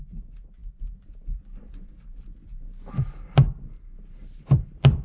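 Stock steering wheel of a 6th-gen Chevrolet Camaro being rocked and tugged off its splined steering column, with a few sharp knocks in the second half as it jars loose.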